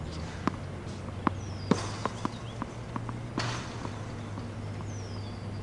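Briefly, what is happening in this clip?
Tennis balls struck with a racket and bouncing on a hard court.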